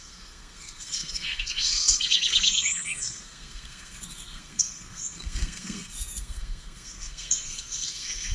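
Wild birds calling and singing: scattered high chirps, with a quick trill of evenly repeated notes about two seconds in. A soft low bump about five and a half seconds in.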